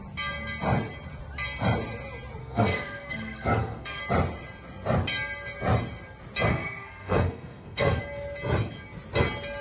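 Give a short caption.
Tweetsie Railroad's narrow-gauge steam locomotive No. 12 pulling its train past.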